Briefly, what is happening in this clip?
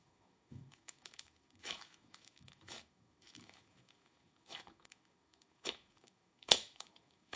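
Foam-bead slime being pressed and stretched by hand, giving irregular sharp bubble pops.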